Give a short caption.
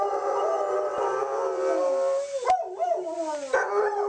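An eight-month-old dog howling, one long drawn-out howl after another with short breaks between them, the later howls wavering up and down in pitch. By the owner's account it is howling out of boredom.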